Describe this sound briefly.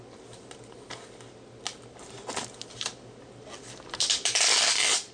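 A mailed package being opened by hand.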